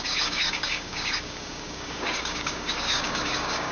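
Felt-tip marker scratching across flip-chart paper in quick short strokes as a name is written, with a brief pause about halfway through.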